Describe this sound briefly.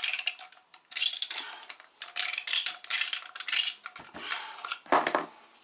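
PVC primer dauber scrubbed over a plastic PVC fitting in several rough strokes.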